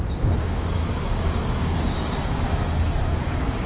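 Steady low mechanical hum under an even wash of outdoor background noise, with no distinct events.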